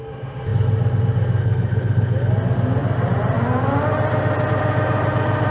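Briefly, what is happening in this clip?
Metal lathe switched on.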